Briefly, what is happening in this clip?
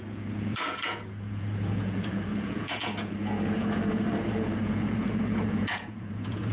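Metal wrenches clinking and clicking against the oil drain plug and fitting as the plug is tightened, in irregular sharp clicks over a steady low hum.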